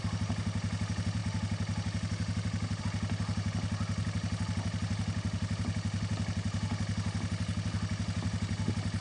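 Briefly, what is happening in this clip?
ATV engine running at a steady low idle, an even hum with no revving.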